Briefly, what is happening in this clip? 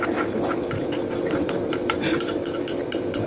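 Metal spoon and fork clinking and tapping lightly and irregularly against dishware, over a steady low hum.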